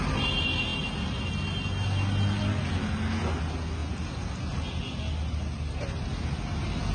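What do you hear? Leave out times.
Steady low rumble of road traffic mixed with the hiss of potato fritters deep-frying in a large wok of hot oil.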